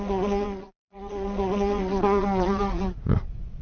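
A housefly buzzing in flight, its pitch wavering, in two stretches with a brief break after about a second. A short sharp sound comes just after three seconds in, then the buzz starts again near the end.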